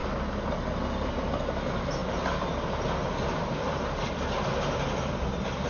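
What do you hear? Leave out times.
Komatsu D65P bulldozer's diesel engine running steadily while working.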